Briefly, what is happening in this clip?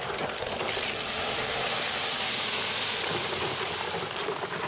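A car passing on a wet road.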